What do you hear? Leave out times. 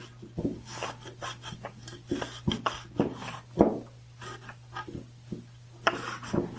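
Cloth rag scrubbing the rim of a speaker's metal frame, wiping off the old surround residue with alcohol: irregular rubbing and scraping strokes, with a steady low hum underneath.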